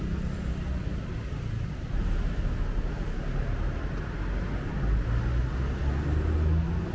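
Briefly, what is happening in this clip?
Busy city road traffic: the engines and tyres of passing cars and motorbikes make a loud, low drone.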